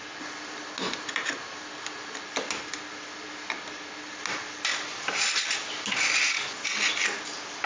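A thin metal blade scraping grime off the old wooden floor of the box, with scattered sharp ticks of metal against wood. A denser, scratchy run of scraping comes about five seconds in.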